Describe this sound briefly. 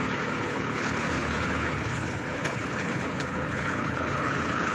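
Auto-rickshaw engine running steadily while driving, with road and traffic noise, heard from inside the open cabin.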